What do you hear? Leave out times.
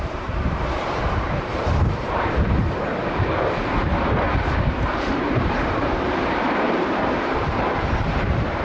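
Boeing 737-800's CFM56 jet engines in reverse thrust during the landing rollout.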